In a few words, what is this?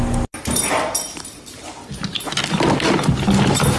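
dog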